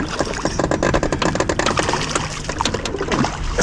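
Spinning reel cranked quickly with a rapid run of ticks as a hooked black crappie is reeled to the boat, with splashing from the fish at the surface.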